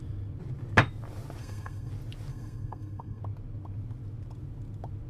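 A computer mouse button clicks once, sharply, about half a second in, followed a couple of seconds later by several faint ticks, over a steady low hum.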